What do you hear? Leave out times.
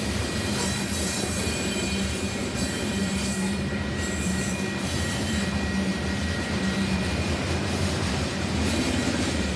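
Freight train of loaded covered hopper cars rolling past at speed: a steady, loud rumble of steel wheels on rail with scattered clicks, and a thin high squeal that fades in and out.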